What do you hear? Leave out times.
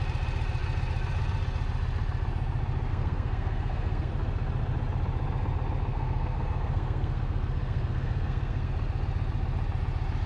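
Indian Challenger's PowerPlus liquid-cooled V-twin idling steadily.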